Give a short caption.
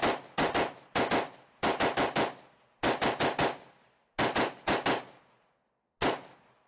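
A 5.56 short-barreled AR-15 carbine with an 8.5-inch barrel and a titanium muzzle brake firing.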